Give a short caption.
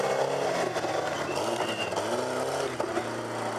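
Banger-racing cars' engines running and revving on a dirt track, the pitch rising and falling over a steady rush of tyre and track noise.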